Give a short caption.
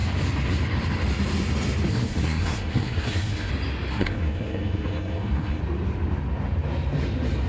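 A slow-moving freight train's covered hoppers and centerbeam flatcars rolling past close by: a steady rumble from the wheels on the rails, with many small clicks.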